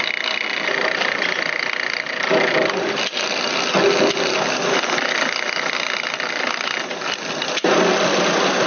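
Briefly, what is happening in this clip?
Drill press motor running while its bit bores holes through thin steel knife blanks.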